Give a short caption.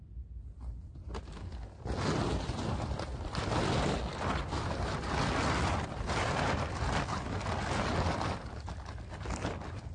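Uneven rustling and crunching, as of dry leaves or crinkly material being stepped on or handled.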